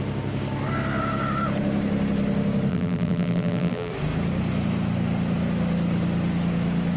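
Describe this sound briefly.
Fishing boat's inboard diesel engine running hard as it drives through breaking surf.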